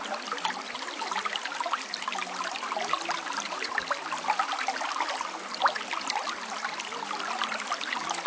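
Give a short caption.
Steady running water with a continuous bubbling trickle, like a small stream.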